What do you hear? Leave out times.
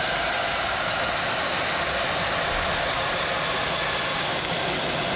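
Compressed-air dry ice blasting gun spraying dry ice pellets.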